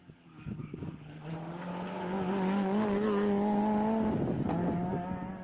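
Citroën Saxo rally car's engine at high revs as the car passes and drives away up a narrow lane: the note builds, holds steady for about two seconds at its loudest, breaks briefly near the end, then picks up again.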